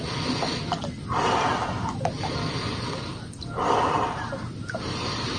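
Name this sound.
breathing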